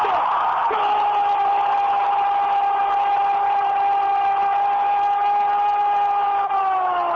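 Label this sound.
commentator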